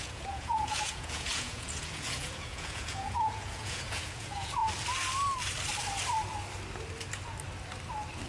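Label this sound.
animal calls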